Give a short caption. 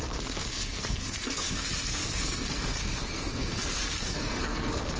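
Mountain bike being ridden over a dirt trail: steady wind rumble on the microphone, with scattered clicks and rattles from the bike and its tyres on the ground.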